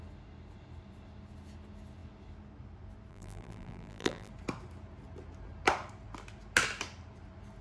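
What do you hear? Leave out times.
Kitchenware set down and handled on a countertop.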